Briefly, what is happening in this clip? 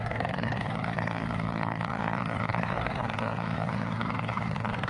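Full-size turbine helicopter hovering low, its main rotor and engines running steadily, with a thin high turbine whine over the rotor noise.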